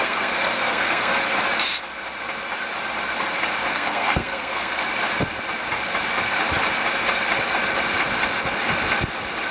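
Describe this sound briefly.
Southern Pacific EMD GP9 diesel locomotives running at about 25 mph: two-stroke diesel engine drone with wheels clattering and knocking on the rails, heard from a car pacing alongside. The train has a flat locomotive wheel, whose thump the uploader says can be heard.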